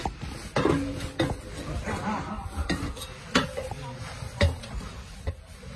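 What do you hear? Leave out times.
Handling noise from a phone microphone as the phone is swung about and carried.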